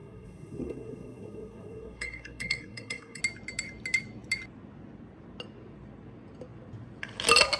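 A metal spoon stirring coffee in a glass tumbler, clinking against the glass about three or four times a second for a couple of seconds. Near the end comes a short, louder clatter of clinks against glass.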